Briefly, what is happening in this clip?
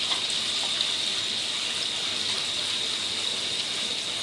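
Kitchen tap water running steadily into a ceramic bowl in a stainless steel sink as a raccoon washes it with its paws, with a few faint clinks.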